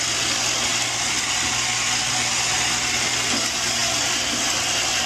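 Robot vacuum cleaner running: a steady whirring motor and brush noise with a low hum under it.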